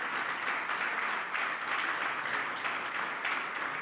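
Audience applauding: many people clapping at once, a loud, steady patter of hands.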